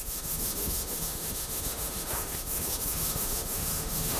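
Dry-erase eraser wiping marker off a whiteboard in quick back-and-forth strokes, a steady scrubbing hiss that stops near the end.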